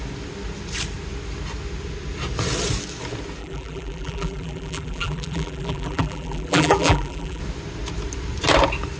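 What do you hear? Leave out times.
Hands working paper strips on a canvas: scattered sharp taps and clicks, some in quick clusters, with two brief rustles in between and a low steady background.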